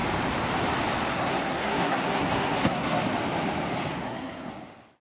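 Steady hiss of background noise, with a faint tick about three seconds in, fading out and ending in total silence about five seconds in.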